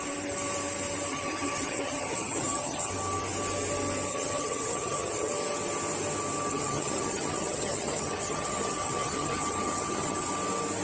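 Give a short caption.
Auto suction grinder running under load, grinding maize: its 3 HP single-phase motor and blower make a loud, steady rushing whine.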